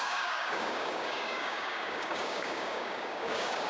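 A wrestler is slammed onto the wrestling ring, giving a heavy thud about a second in, then a few lighter impacts. Crowd voices run underneath.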